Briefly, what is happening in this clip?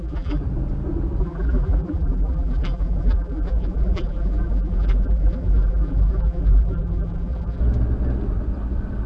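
Vehicle engine and road noise picked up inside the cab by a dashcam. The noise eases off as the vehicle slows from about 35 mph to a stop.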